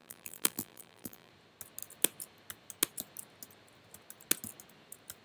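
Typing on a computer keyboard: irregular single keystrokes and short runs of keys with brief pauses between them.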